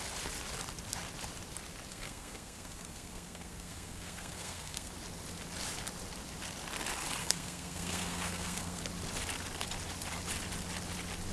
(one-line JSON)
{"title": "Lithuania, Vyzuoneles, cellophane and plane", "date": "2012-08-28 17:00:00", "description": "sound debris in a nature: cellophane in the wind and a plane in the sky...", "latitude": "55.51", "longitude": "25.52", "altitude": "136", "timezone": "Europe/Vilnius"}